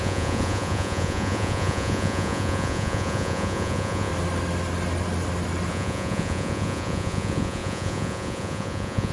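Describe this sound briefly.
Kubota rice combine harvester running steadily while cutting rice: a continuous engine drone with a low hum.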